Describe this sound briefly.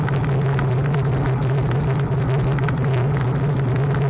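Loud, steady low rumble of wind and road vibration on a camera mounted on a moving Xiaomi M365 Pro electric scooter.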